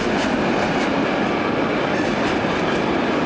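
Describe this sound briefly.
Freight train of intermodal wagons loaded with trailers and containers rolling past close by, wheels clicking over rail joints.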